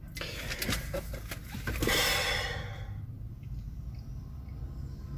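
A man sighs: one long breathy exhale about two seconds in, over a low steady hum.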